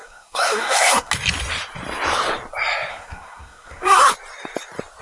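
Sleeping-bag zipper pulled in several short runs, amid the rustle of the bag's nylon fabric as someone gets into it. The loudest pull comes about four seconds in.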